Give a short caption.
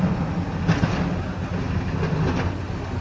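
Street traffic engines rumbling steadily at a snow-covered intersection.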